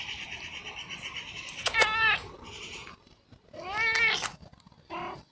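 Domestic cat meowing: two drawn-out meows about two seconds apart, each rising and falling in pitch, then a short, brief call near the end.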